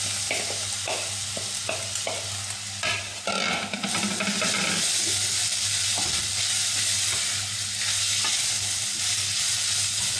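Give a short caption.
Shredded cooked chicken breast being scraped from a bowl with a wooden spoon into a saucepan of onion frying in oil.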